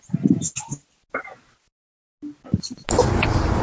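Video-call audio, mostly near silence with a few faint, short sounds, as a played video's sound fails to come through the call. About three seconds in, a participant's microphone opens and a steady hiss of room noise starts.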